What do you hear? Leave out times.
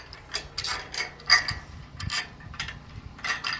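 Ratchet strap ratchet and its metal fittings being worked onto a steel mounting bracket: a run of irregular sharp clicks and clanks.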